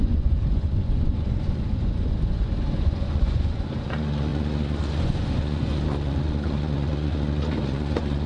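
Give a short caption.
A sailboat's engine running steadily, heard as a low, even hum inside the cabin, with a rushing noise over it.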